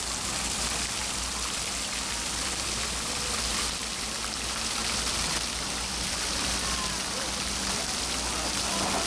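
The Josephine Shaw Lowell Memorial Fountain splashing steadily: water pouring off its stone bowl and arcing from side jets into the basin, a continuous, even rush of falling water.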